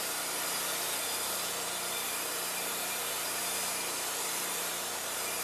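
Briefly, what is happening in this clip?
Unimanix ARH-4070GDCS hot-water pressure washer blasting a high-pressure jet onto a metal plate to strip paint, stickers and rust: a loud, steady spray hiss over a low, steady machine hum.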